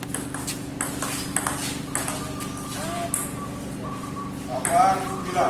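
Table tennis ball being hit back and forth in a rally, a run of sharp ticks off the paddles and the table.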